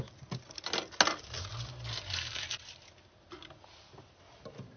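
Masking tape being peeled off a panel and crumpled up: a few sharp crackles about a second in, then a longer tearing stretch, dying down to faint ticks after about three seconds.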